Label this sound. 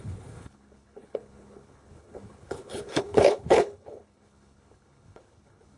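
scraping tool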